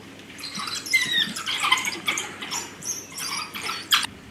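African wild dogs twittering: a burst of high-pitched chirps and squeaks for about three seconds, the excited calls a pack makes while feeding at a kill.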